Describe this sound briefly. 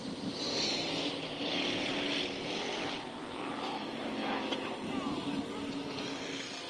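Several BriSCA Formula 1 stock cars' V8 engines racing around an oval at once, a steady, continuous engine drone.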